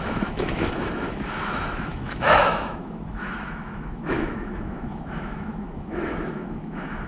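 A climber's heavy breathing close to the microphone, a rushing breath about once a second, the loudest about two and a half seconds in.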